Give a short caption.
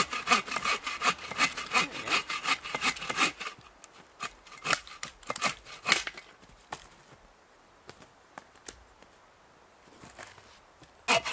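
Hand saw cutting through firewood in quick back-and-forth strokes, the blade ringing a little on each stroke.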